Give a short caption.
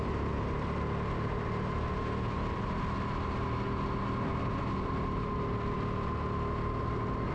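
Go-kart engine running at speed on a kart track, heard from the driver's helmet. Its pitch drifts gently up and down as the kart slows for corners and picks up on straights.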